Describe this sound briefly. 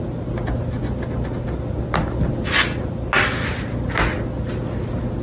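Pencil scratching on paper and on corrugated cardboard against a ruler, with scattered light taps and clicks of tools handled on the table.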